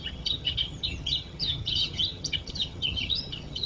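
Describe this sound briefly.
Eurasian blackcap singing.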